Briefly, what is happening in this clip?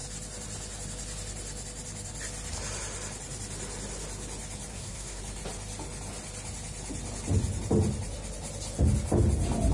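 Coloured pencil scratching back and forth on paper, shading a shape in orange. It is faint for most of the time.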